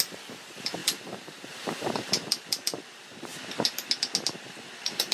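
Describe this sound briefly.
Repeated short runs of rapid small metallic clicks from hand work on the parts of an electric water pump motor being reassembled. Under them is a constant rushing noise.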